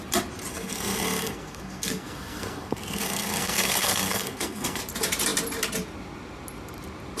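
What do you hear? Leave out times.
Loose coated metal grommets and washers clinking and rattling as a hand scoops and sifts them in a plastic bin, with several louder rushes of clatter.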